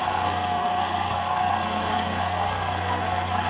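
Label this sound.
milling machine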